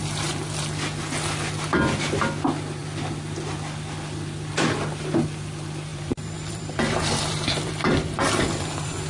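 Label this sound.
stirring pot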